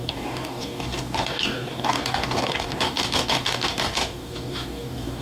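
Plastic spork stirring wet oat porridge inside a foil ration pouch: faint soft clicks and scrapes, several a second, starting about a second in and stopping about four seconds in.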